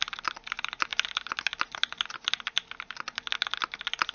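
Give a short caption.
Continuous fast typing on a custom mechanical keyboard with lubed and filmed linear switches (Black Cherry Pies, Krytox 205g0) under a brass plate and GMK keycaps.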